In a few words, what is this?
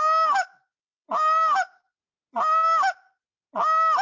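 goose call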